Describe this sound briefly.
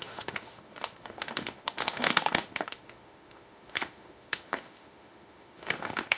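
A plastic snack bag crinkling as it is handled and turned over in the hands.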